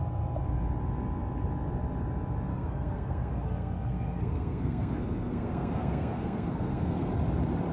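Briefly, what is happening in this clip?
A 2006 Rheem Classic 3-ton central air conditioner's outdoor condensing unit running.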